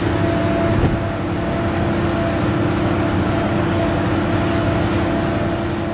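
Ferry's engines droning steadily, with a constant hum over a broad rush of wind and churning wake; the sound starts to fade near the end.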